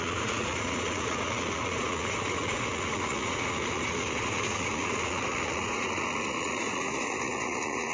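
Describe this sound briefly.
A wheat thresher running under load, belt-driven by a Belarus 510 tractor. The tractor engine gives a steady low hum under a dense, even rush of the threshing drum and of grain and chaff blowing out.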